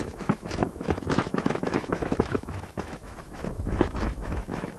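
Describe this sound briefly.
Inline skates clattering on concrete steps and paving stones.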